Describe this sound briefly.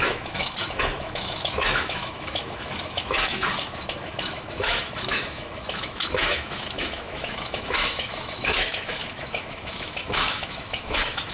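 Antique stationary gas engines running.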